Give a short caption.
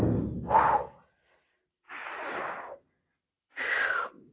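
A man breathing hard after a heavy dumbbell shoulder set: four loud gasping breaths with pauses between them.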